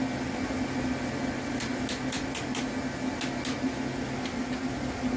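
A mallet tapping steel pins down into a small plate assembly held in a bench vise, driving them home as a tight push fit: a run of sharp taps starting about two seconds in, two fainter taps after it, and a heavier knock right at the end. A steady low hum runs underneath.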